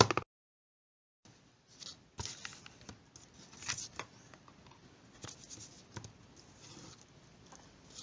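A quick run of sharp clicks, then about a second of dead silence, then quiet rustling, scraping and light taps of hands handling a small flashlight and its plastic carrying case.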